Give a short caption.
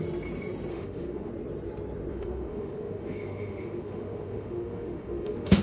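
Meltblown fabric filtration efficiency tester running with a steady low hum.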